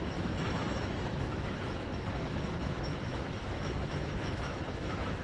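Wooden roller coaster train climbing the chain lift hill: a steady rumbling clatter of the chain and the train on the track.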